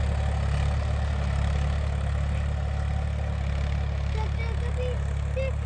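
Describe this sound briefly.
Farm tractor's diesel engine running steadily under load while ploughing, a constant low hum.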